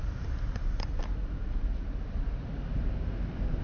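Steady low rumble inside the cabin of a Volvo 9600 sleeper bus standing with its engine idling, with a few light clicks about half a second in.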